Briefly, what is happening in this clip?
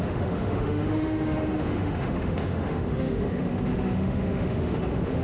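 Sand rail engine running loud and hard, its pitch rising and falling in slow waves as the throttle is worked over the dunes.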